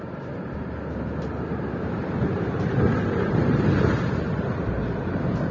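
Ocean waves breaking and washing over black lava rocks: a steady rushing surf that swells to its loudest about three to four seconds in, then eases.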